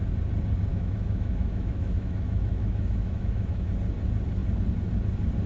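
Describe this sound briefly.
Car and pickup-truck engines running at low speed close by, over a steady low rumble.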